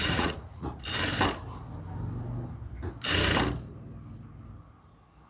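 Jack industrial sewing machine stitching in three short runs as fabric is fed under the presser foot, sewing small gathers into a fabric layer; it stops about three and a half seconds in.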